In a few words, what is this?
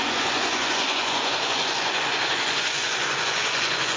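steam locomotive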